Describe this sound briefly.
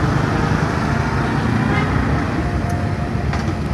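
Steady road-traffic noise.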